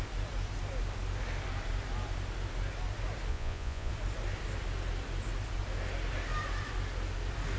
Scarborough District, UK - Motorcycle Road Racing 2016 ... Gold Cup ...
Super lightweights ... 650cc practice ... Mere Hairpin ... Oliver's Mount ... Scarborough ... open lavaliers clipped to base ball cap ...